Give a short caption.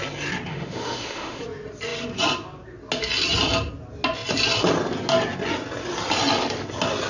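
Long metal spoon stirring and scraping a thin rice-flour batter around a large metal pot, the spoon rubbing and clinking against the pot's bottom and sides in irregular strokes.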